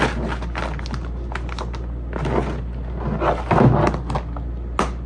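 Paper and foil seed packets rustling as they are handled and sorted, with sharp clicks and knocks of small plastic storage cases, the loudest about three and a half seconds in and another a second later.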